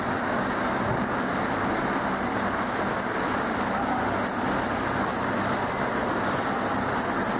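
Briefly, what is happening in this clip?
Steady rushing noise of a boat underway: churning wake water and wind buffeting the microphone.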